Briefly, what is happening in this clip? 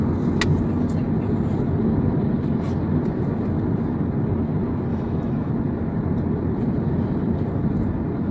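Steady low rumble of a car cruising on a highway, heard from inside the cabin: tyre and engine noise at a constant speed.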